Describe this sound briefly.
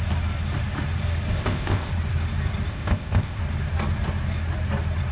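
Open carriage of a 12-inch gauge miniature railway rolling along the track: a steady low rumble, with irregular sharp clicks from the wheels over the rail joints.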